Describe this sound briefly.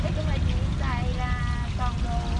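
People talking in short phrases over a steady low rumble.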